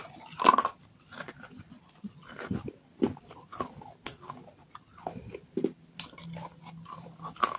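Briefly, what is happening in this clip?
Biting, crunching and chewing of water-soaked terracotta claypot pieces.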